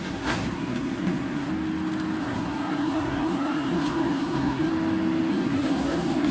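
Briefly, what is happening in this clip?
Cat 573C wheeled feller buncher running and driving through the woods, with a steady high-pitched whine over its engine noise.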